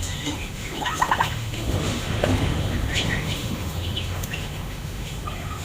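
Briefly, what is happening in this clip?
Young turkeys and chickens calling while they peck at feed.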